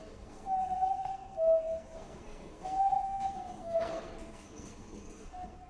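A low hooting, whistle-like tone repeats as a falling two-note call, a held higher note dropping to a shorter lower one. It sounds three times, about every two and a half seconds.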